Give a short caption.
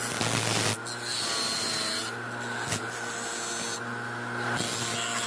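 Bench grinder running with a steady hum while small metal parts are pressed against its spinning wire wheel to strip paint. A scratchy scrubbing comes and goes as each part is worked.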